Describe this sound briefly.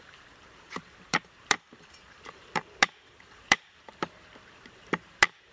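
Heavy meat cleaver chopping a raw black chicken on a thick wooden chopping block.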